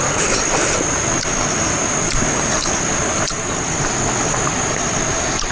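A person chewing a mouthful of rice and curry eaten by hand, with scattered wet mouth clicks and smacks, over a steady high-pitched drone of insects.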